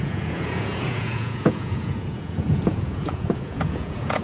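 Car engine running, heard from inside the cabin as a steady low rumble, with a few scattered light clicks in the second half.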